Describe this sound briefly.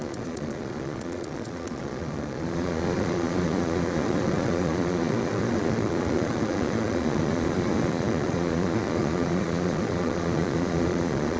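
Steady drone of airport machinery over an even rushing noise, with a low hum throughout.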